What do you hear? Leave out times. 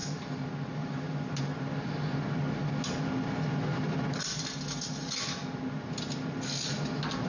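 Scattered sharp metallic clinks and knocks of aluminium blocks being seated and clamped in a steel machine vise, over a steady background hum.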